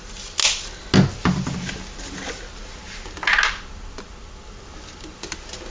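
Sporadic handling of plastic paint cups and bottles: a sharp click, a dull knock a moment later, a brief scraping rustle midway, and another click near the end.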